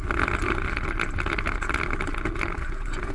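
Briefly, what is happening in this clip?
Longboard wheels rolling fast over asphalt, heard from a camera mounted on the board: a loud, steady rumble with hiss.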